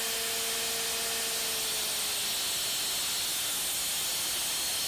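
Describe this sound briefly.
Power tools cutting steel bar stock in three takes.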